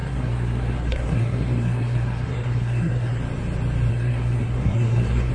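Steady low mechanical hum, with a faint tick about a second in.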